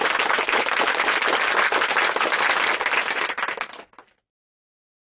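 Applause, a dense crackle of many hands clapping, fading out about four seconds in and then cutting to silence.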